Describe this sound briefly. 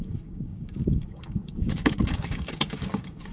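Wind buffeting the microphone and water slapping against a small fishing boat's hull.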